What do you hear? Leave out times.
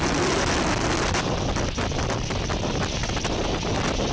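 Strong wind buffeting the microphone in a steady loud rumble, over heavy storm surf breaking and washing up a shingle beach.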